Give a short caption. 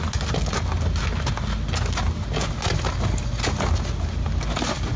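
Irregular metallic clinks and light taps of a horse's halter and lead-rope hardware, with hoof steps on gravel as the horse is led up and stopped.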